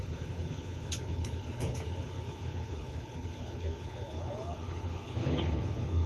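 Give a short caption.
Steady low rumble of tower crane machinery heard inside the operator's cab while a load is lowered, with faint whining tones that slide slowly in pitch.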